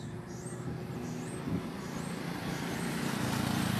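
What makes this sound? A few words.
vehicle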